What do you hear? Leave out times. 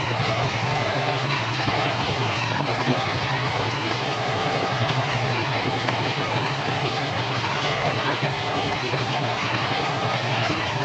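Detroit DD15 diesel of a 2012 Freightliner Coronado running steadily, heard inside the cab as a low hum under a steady rushing noise.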